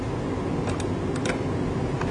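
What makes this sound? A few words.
computer clicks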